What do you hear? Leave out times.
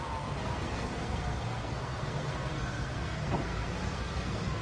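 An emergency vehicle's siren wailing.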